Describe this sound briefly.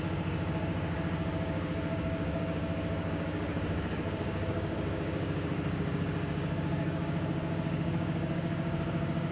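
A motor running steadily at a constant pitch.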